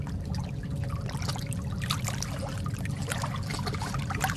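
Running water trickling, with many small irregular splashes and drips over a steady low rumble.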